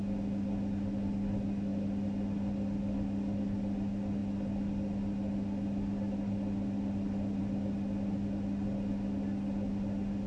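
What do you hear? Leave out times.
Steady machine hum with a strong low tone, unchanging throughout.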